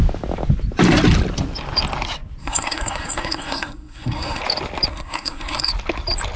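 A brief loud rush about half a second in, then a casting reel being cranked, its gears ticking, as line is reeled in.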